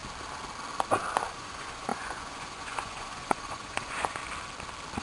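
Sparse sharp clicks and crackles from a campfire over a steady hiss, with a brief rustle about a second in as the foil-wrapped potatoes are handled.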